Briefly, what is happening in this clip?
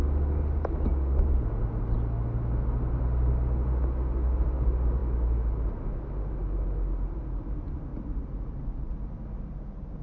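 Car cabin sound while driving in town: low engine and road rumble that swells and eases as the car speeds up and slows, with a few faint light clicks.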